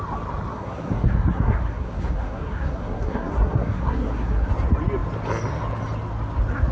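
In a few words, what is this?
wind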